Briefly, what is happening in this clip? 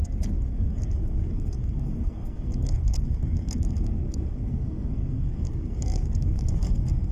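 Steady low rumble of a car driving on a snow-packed road, tyre and engine noise heard inside the cabin, with many small rattling clicks scattered throughout.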